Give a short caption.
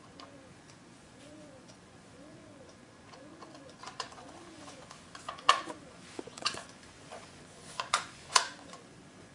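Screwdriver tightening the small screws of a plastic cuckoo-clock window frame: scattered clicks and taps of metal on plastic. Under them, a faint tone rises and falls in a steady rhythm through most of it.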